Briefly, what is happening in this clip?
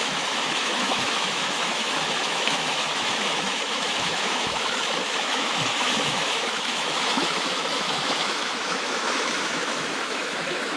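Small forest river rushing over a shallow rapid, a steady even sound of running water.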